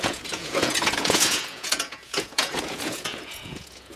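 Junk being handled and shifted in a metal dumpster: an irregular run of sharp knocks, clatters and rustles.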